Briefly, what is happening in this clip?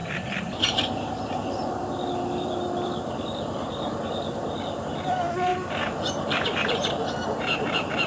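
Small birds chirping repeatedly in a reed bed, in short high clusters.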